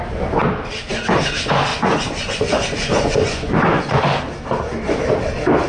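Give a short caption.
Large knife chopping golden trevally into chunks on a thick wooden block: a series of irregularly spaced knocks as the blade cuts through the fish and strikes the wood.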